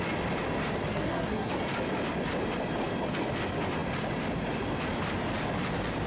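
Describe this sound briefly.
Freight train of open-top hopper cars rolling past: steady rumble of steel wheels on the rails with a continuous clickety-clack of wheels over rail joints.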